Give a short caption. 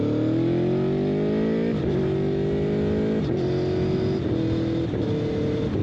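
Aprilia Tuono V4 engine through an SC Project carbon slip-on exhaust, accelerating hard and shifting up through several gears in quick succession, the pitch climbing and dropping at each shift.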